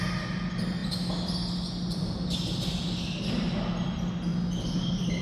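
Basketball game sounds on a gym's plastic tile court: a ball bouncing and short high-pitched sneaker squeaks as players run, over a steady low hum.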